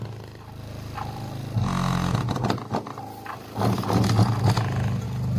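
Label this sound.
subwoofer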